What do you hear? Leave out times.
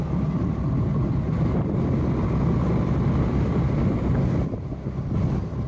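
Motor scooter riding along a road: steady engine and road noise from the ridden scooter, with wind buffeting the microphone.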